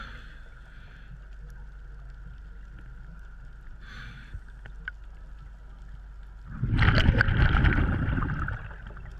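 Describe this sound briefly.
Scuba diver's breathing heard underwater through a regulator.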